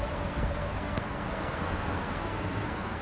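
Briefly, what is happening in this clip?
Steady city traffic noise from an expressway below, cars and trucks running on rain-wet road.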